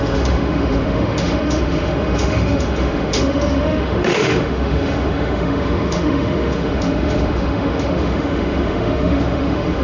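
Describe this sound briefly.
Knocks and clicks of hands handling a porcelain bushing's terminal fittings and a rubber cover.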